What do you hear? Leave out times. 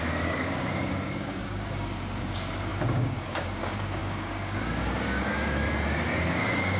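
Side-loader garbage truck's diesel engine revving while its hydraulic arm lifts and tips wheelie bins. There are two rising whines from the arm's hydraulics and sharp knocks of bins against the hopper.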